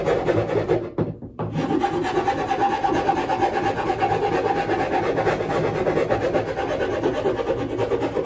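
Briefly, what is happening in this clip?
Steel file rasping back and forth inside a hole-saw-cut hole in a wooden desktop, enlarging it for a tight-fitting desk grommet, in long stretches with two short breaks.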